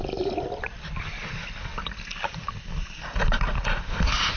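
Muffled underwater sound with scattered clicks. From about three seconds in, water sloshes and splashes against the camera as it breaks the surface beside a boat hull, with several heavy low thumps.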